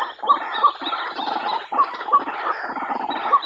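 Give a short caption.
White-breasted waterhen calls: a continuous fast run of repeated harsh croaking calls.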